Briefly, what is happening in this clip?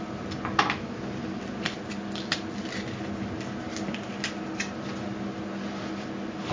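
Sharp clicks, light knocks and short scrapes of hard plastic laser toner cartridge parts being handled and set down, in uneven clusters, over a faint steady low hum.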